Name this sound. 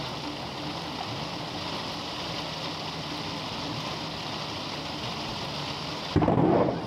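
rain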